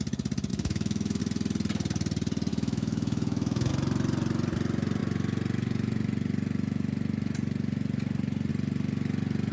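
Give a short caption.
Craftsman riding mower's small engine running steadily while the mower is driven. It runs on a freshly fitted replacement carburetor and intake, the old intake having been cracked.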